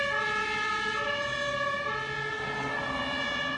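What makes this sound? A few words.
fire engine siren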